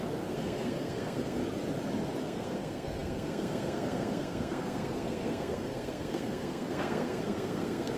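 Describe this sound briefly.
Steady rush of moving water.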